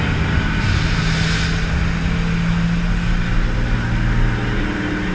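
Indoor boat dark ride ambience: a steady low hum, with a short hiss about a second in.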